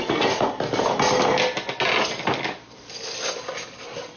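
Kitchenware clattering and clinking as things are handled and moved about on a kitchen counter: dense knocks and rattles for the first two and a half seconds, then a few lighter knocks.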